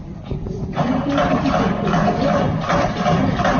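Battery-powered pop-up feather cat toy running: its motor and gears clicking in an even rhythm, about three clicks a second, starting about half a second in.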